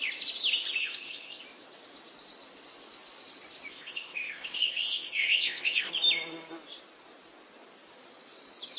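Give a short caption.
Vegetable fritters deep-frying in hot oil in a wok: a high-pitched sizzle with dense crackling that swells and fades in waves, with a few brief lulls.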